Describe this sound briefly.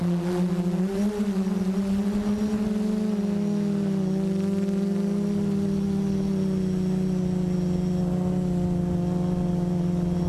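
A DJI F330 quadcopter's brushless motors and propellers whine steadily, heard through the onboard camera.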